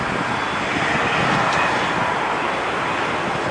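Boeing 767-300 jet airliner's engines running at low taxi power as it taxis, a steady, even engine noise with no change in pitch.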